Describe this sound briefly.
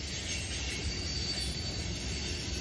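Freight cars of a passing train rolling through a curve: a steady rumble of steel wheels on rail, with high-pitched wheel squeal coming and going over it.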